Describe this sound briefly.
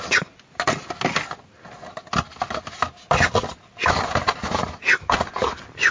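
Small paper cups being picked up and quickly nested into a stack: a run of irregular light paper taps and clacks.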